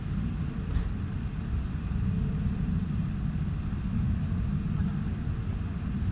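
Steady low rumble inside a jet airliner's cabin as it taxis, with a faint steady hum over it and one light click about a second in.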